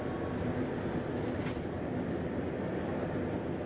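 MR-73 rubber-tyred metro train heard from inside the car at a station: a steady running rumble, with a thin motor whine that fades out about half a second in.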